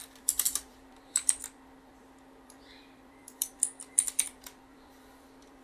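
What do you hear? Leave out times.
Computer keyboard being typed on in a few short runs of key clicks with pauses between them, over a faint steady hum.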